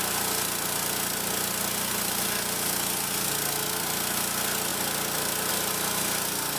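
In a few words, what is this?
sawmill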